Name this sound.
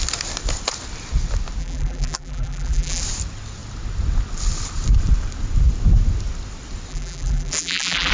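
rifle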